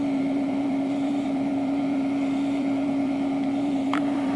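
Steady, even electrical hum from the powered-on HP-85 computer, with one low tone held throughout. A single short chirp sounds about four seconds in.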